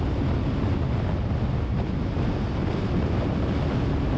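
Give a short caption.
Wind buffeting the microphone of a camera moving along a road: a loud, steady low rumble, with a few brief swishes through it.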